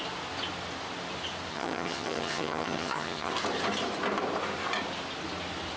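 A metal ladle stirring chole (chickpea curry) in a metal pan, scraping and clinking against the pan, from about one and a half seconds in to about four and a half seconds in. A steady low hum runs underneath.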